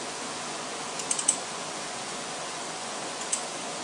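A few faint computer mouse clicks over a steady low hiss: a quick cluster of clicks a little over a second in and one more click about three and a half seconds in.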